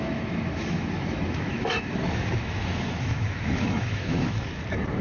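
Motorcycle loader's engine running steadily, with one sharp metallic clank from the steel beams about two seconds in.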